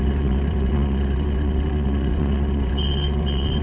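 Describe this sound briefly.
Cabin sound of a Class 172 diesel multiple unit coming to a stand.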